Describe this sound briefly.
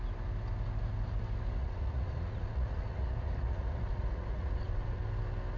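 Distant paramotor engine droning steadily.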